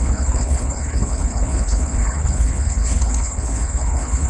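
Steady high-pitched chorus of night insects, crickets, over a low hum, with a few faint clicks.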